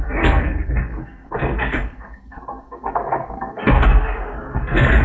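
Handling noises on a workbench: a series of uneven rubbing and scraping strokes, the loudest starting about two-thirds of the way in and near the end.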